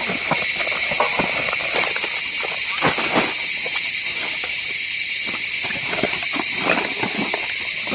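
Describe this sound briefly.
Steady chorus of night insects, with scattered soft clicks and rustles over it.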